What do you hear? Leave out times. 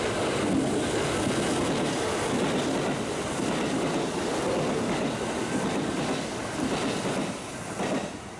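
Kintetsu limited express train passing close by, a loud rumble with wheels clattering over the rail joints.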